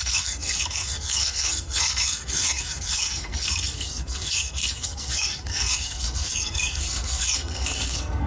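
Steel chef's knife blade being stroked back and forth on a wet Dalstrong water stone, a rapid run of gritty scraping strokes, about two a second, that stops near the end. The hard stone is cutting well.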